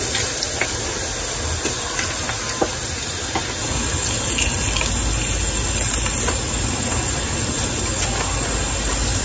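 Hot oil sizzling steadily around small tamban fish deep-frying in a pan, the fish nearly crispy and browning. A few light clicks of chopsticks stirring in the pan.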